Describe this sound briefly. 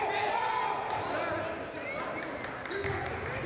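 Live basketball game sound in a gymnasium: players and spectators calling out, the ball bouncing on the hardwood court, and sneakers squeaking as the players cut, all echoing in the large hall.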